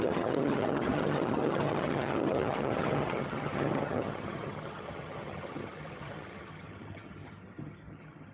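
Water splashing and churning around the tyres of a Maruti Suzuki Alto 800 as it drives through a shallow, rocky river. The sound fades steadily as the car pulls away and out of the water.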